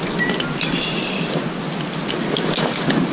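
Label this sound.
fishing tackle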